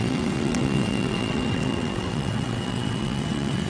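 Electric motor and air propeller of a radio-controlled model airboat running steadily as the boat moves across the water, a thin high whine held nearly level over a lower propeller hum.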